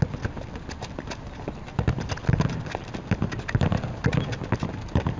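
Soccer balls being kicked with the instep into a practice wall: a series of sharp thuds at irregular intervals as the balls are struck, hit the board and bounce back on the asphalt, the loudest near the end.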